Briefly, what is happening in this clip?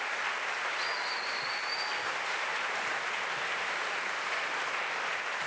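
Audience applauding steadily after a concert band performance, with a few brief high calls or whistles over it.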